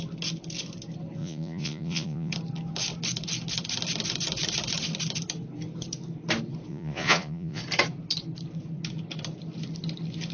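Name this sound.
ratchet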